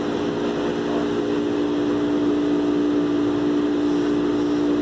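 Industrial stone-slab polishing machine running: a steady hum with a strong tone and overtones over a constant hiss.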